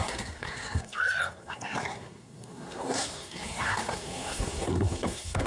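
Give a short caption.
A skateboard rolling on concrete and riding a small ramp, with repeated clacks and knocks of the board and wheels hitting the ramp and the ground, and voices now and then in between.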